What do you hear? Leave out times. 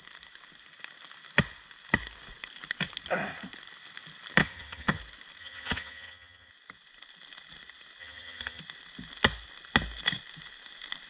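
Batoning.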